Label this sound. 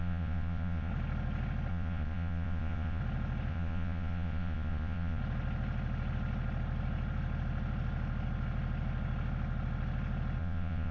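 tractor engine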